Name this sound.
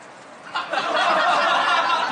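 crowd laughter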